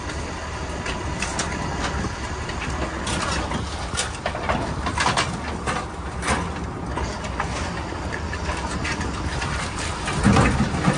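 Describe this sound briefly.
Workboat engine running steadily under way.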